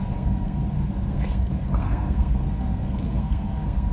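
A steady low rumble runs throughout, with a few faint clicks and rustles from a cord wrist strap being threaded through a small plastic camera cover.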